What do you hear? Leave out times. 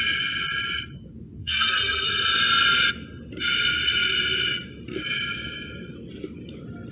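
Compressed-air blow gun pumping air into two plastic bottles through their caps.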